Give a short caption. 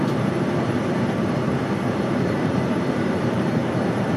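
Steady cabin noise inside a jet airliner on approach to land: an even rush of engine and airflow noise with a faint steady whine above it.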